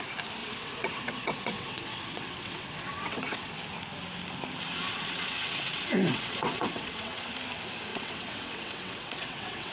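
Aloo tikki sizzling on a hot flat iron tawa, a steady hiss that swells louder for a second or two around the middle. Sharp metallic clicks and knocks come now and then, the loudest a pair just before the middle.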